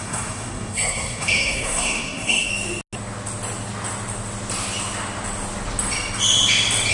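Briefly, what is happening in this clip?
Table tennis ball being hit back and forth in rallies: sharp pocks and pings of the ball off the rubber paddles and bouncing on the table, in quick irregular runs, over a steady low hum.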